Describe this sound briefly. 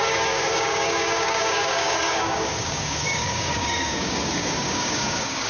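Freight locomotive's air horn sounding three blasts.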